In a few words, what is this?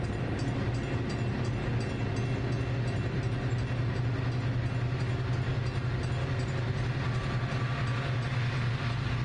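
diesel locomotive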